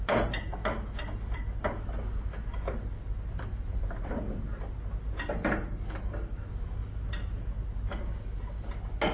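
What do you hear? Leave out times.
Irregular metallic clicks, taps and knocks of hand tools and small metal parts being handled while wiring on a riding lawn tractor is worked on.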